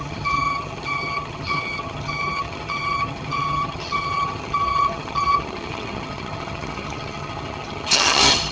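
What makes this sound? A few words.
backup alarm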